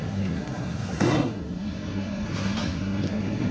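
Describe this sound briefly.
Steady machine hum of a pizza shop's kitchen.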